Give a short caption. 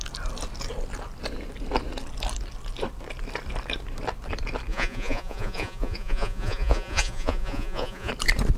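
Close-up mouth sounds of a person eating spicy braised meat: chewing and biting, with a steady run of short wet smacks and clicks.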